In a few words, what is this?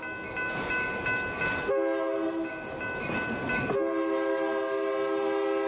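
train horn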